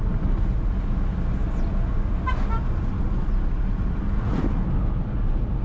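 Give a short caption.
Vehicle on the move: a steady low rumble of engine, road and wind noise.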